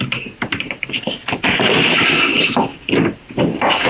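Illustrated picture card being changed in a wooden kamishibai stage frame: scattered light taps and knocks of card against wood, with a longer sliding scrape of the card about two seconds in.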